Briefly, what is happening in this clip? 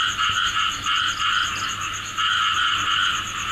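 Chorus of frogs calling.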